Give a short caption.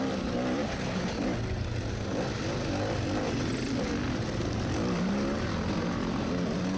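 Dirt bike engine revving up and down as it is ridden hard along a gravel trail, heard from a camera on the rider's helmet.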